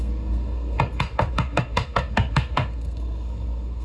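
A rigid plastic toploader tapped on the tabletop about ten times in quick, even succession, about five taps a second, to settle a sleeved card down into the holder.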